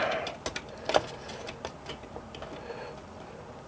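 MSI GeForce graphics card being lined up and pushed back into a motherboard's PCIe slot: a brief scrape at the start, then a few faint clicks and taps as it is worked into place.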